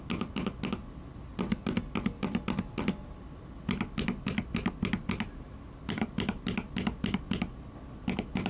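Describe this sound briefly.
Mechanical keyboard switches in an Akko x MonsGeek switch tester, fitted with clear keycaps, pressed by finger.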